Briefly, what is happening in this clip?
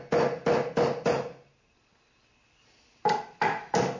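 Hammer or mallet taps on wooden chestnut boards, knocking the glued finger-jointed panels of a chest together.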